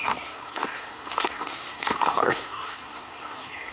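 Camera handling noise: scattered light knocks and rustles as the handheld camcorder is picked up and turned around.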